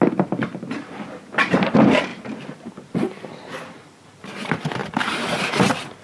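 Handling noises from an RC truck's cardboard box and packaging: scattered knocks, the loudest about one and a half seconds in, and a rustling slide of cardboard around five to six seconds.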